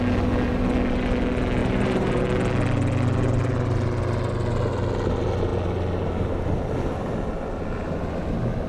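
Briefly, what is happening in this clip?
Powerboat engines running at speed through rough water, with the wash and splash of breaking waves.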